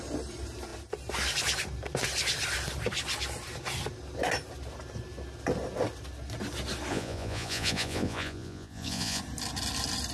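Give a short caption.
Tissue wiping and rubbing over chair seats and backs, with scattered light knocks and scrapes of handling.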